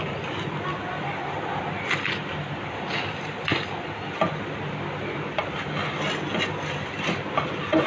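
Slotted plastic spatula tapping and scraping against a nonstick frying pan as toasted sandwiches are lifted out: scattered light clicks over a low steady hum.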